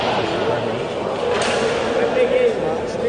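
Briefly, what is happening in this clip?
Sharp clicks of sinuca balls being struck on the table.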